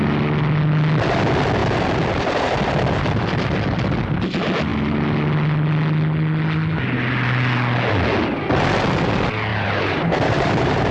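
Piston-engined fighter aircraft droning on an old newsreel soundtrack, with blasts from bombs. About two thirds of the way through, the engine pitch drops as a plane dives past.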